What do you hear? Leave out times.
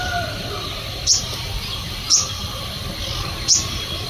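A small bird chirping repeatedly.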